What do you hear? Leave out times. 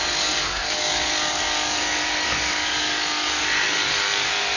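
Electric pet hair clippers running with a steady buzz.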